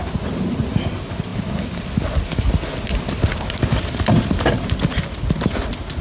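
Hoofbeats of a horse moving over arena sand, a run of irregular soft hits, with one louder hit a little over three and a half seconds in as the horse passes close by.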